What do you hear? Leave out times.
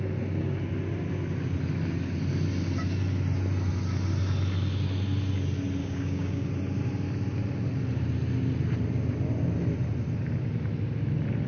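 A line of side-by-side off-road UTVs driving slowly past one after another, their engines running in a steady drone.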